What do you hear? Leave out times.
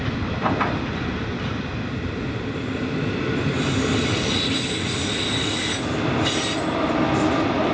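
Coal hopper wagons of a narrow-gauge freight train rolling past with a steady rumble of wheels on rail and some clickety-clack over rail joints.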